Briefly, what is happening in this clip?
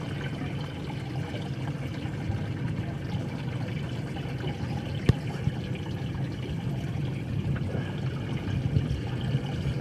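Water trickling and lapping against a fiberglass boat hull over a steady low hum, with a few sharp clicks.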